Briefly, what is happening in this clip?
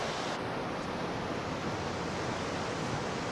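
Whitewater rapids rushing steadily.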